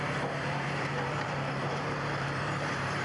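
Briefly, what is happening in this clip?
P811S track renewal machine running, a steady engine drone with a constant low hum under a wash of machinery noise.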